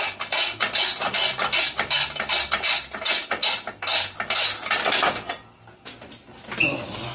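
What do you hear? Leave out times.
Hand work on a metal guard of a 1958 Brunswick A2 pinsetter as it is unfastened and taken off.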